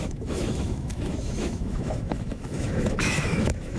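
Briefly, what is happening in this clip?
Wind buffeting the microphone, with scattered knocks and footsteps as someone steps from a small bass boat onto a floating dock.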